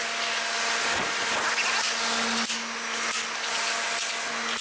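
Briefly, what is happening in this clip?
Outdoor air-conditioning condensing unit running: a steady motor hum with the whir of the fan.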